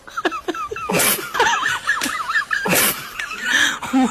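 Laughter: short high squeaky giggles with two loud breathy bursts, about one second and about three seconds in.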